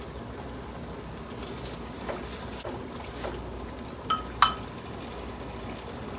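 A basting brush clinks twice against a small glass bowl of barbecue sauce, a bright short ring each time, about four seconds in. Around it is only faint room sound and a few soft ticks.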